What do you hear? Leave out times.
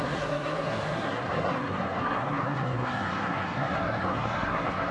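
Two Pagani Huayra hypercars with twin-turbo V12 engines launching at full throttle from a standing start and accelerating hard away. The engine note climbs in pitch and drops back with each upshift, in a loud, steady run.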